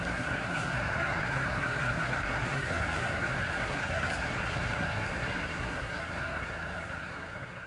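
Engine idling steadily, a low hum with a higher whine over it. It fades out over the last couple of seconds and cuts off abruptly, with a single small knock just before.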